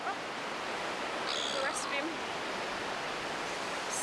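Surf breaking and washing up a sandy beach: a steady, even rush of noise.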